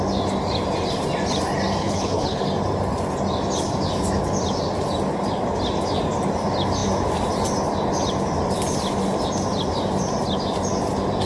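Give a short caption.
Small birds chirping in many quick, short notes, over a steady low hum and rumble.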